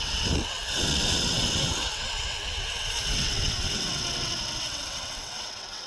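Zip line trolley running along the steel cable with wind rushing over the helmet camera's microphone: a steady whirring rush that fades gradually as the run nears its end.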